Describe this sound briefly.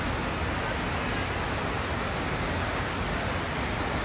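Steady rushing and splashing of an ornamental fountain's row of water jets falling back into its pool.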